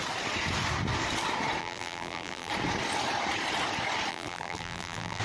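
Steel knife spine scraping along a wooden hatchet handle, with a few short scrapes and light taps, over a steady background hum.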